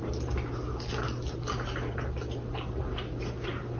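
A person chewing food close to the microphone, with irregular wet mouth clicks and smacks, over a steady low hum.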